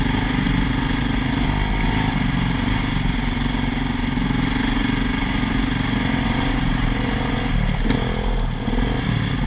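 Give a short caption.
KTM dirt bike engine running steadily at a moderate pace, its pitch wavering a little with the throttle, with occasional clattering knocks from the bike riding over a rough dirt track.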